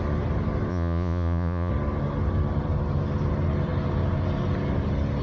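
Steady low engine rumble of a vehicle running, with an even hum and no changes in pitch or level.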